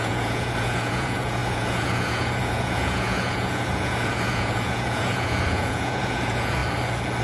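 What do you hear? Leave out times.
Handheld hot air gun running steadily, its fan blowing with a low hum and a thin steady tone, while it heats a video card's GPU chip to reflow the chip's solder, a fix for a card that gives no display.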